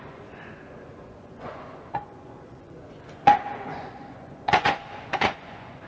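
Metal dumbbells clanking: a few sharp clinks, each with a brief ring. The loudest comes about three and a half seconds in, followed by two pairs of quick clanks near the end.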